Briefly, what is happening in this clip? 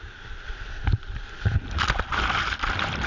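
Whitewater rapid rushing around a kayak, heard from on board, with scattered knocks and splashes of paddle strokes.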